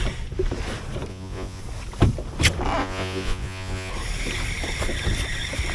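Low rumble of wind and water around a small fishing boat, with a few light knocks. About two-thirds of the way through, a steady high whine comes in and holds.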